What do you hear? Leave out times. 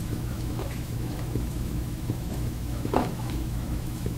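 Handheld massage roller stick rolled across a person's upper back.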